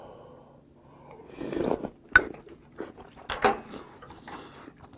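A man eating a spoonful of seonji (congealed ox blood) hangover soup: chewing and mouth noises. About halfway through come a few sharp clicks of utensils against the table or dishes.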